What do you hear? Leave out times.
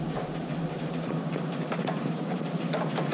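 Irregular sharp clicks and small crackles as a battery-charger clamp is touched to the electric starter terminal of a Tecumseh OH180 18 hp engine, making sparks, over a steady low hum. The starter does not turn the engine over, which the owner takes for a dead starter.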